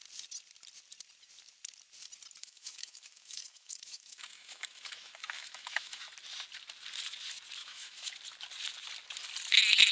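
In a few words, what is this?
rustling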